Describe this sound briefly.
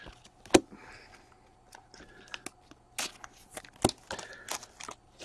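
Hockey cards and their plastic sleeves and packaging being handled and set down on a table: light rustling and crinkling with scattered sharp taps.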